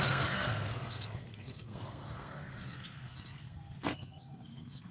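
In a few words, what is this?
traffic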